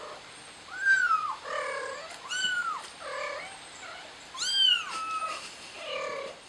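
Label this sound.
kitten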